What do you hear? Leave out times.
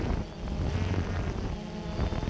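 DJI Phantom 2 quadcopter's four brushless motors and propellers whirring up close, heard from on board as it lifts off and hovers; the buzzing pitch drifts up and down as the motors change speed.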